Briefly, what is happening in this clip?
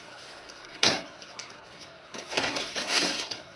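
Metal stovepipe scraping, rubbing and knocking as it is worked back into the opening in a brick chimney, in irregular bursts with a few sharp knocks.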